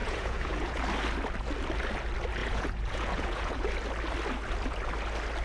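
Inflatable boat under way on an outboard motor: a steady low motor drone under continuous rushing and splashing of water against the hull.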